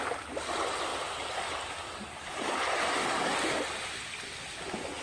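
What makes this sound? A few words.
waves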